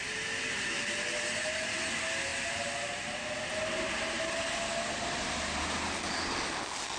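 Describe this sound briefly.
Double-deck H-set (OSCAR) electric train pulling away from the platform.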